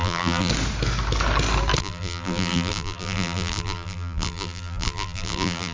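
Paintball markers firing: sharp pops at uneven intervals, starting about two seconds in and coming faster toward the end.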